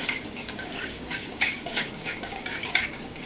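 A spoon beating raw eggs in a stainless steel bowl, clinking and scraping against the metal in quick strokes about three times a second.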